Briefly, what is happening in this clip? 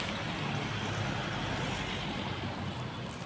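Street traffic: a car passes close by.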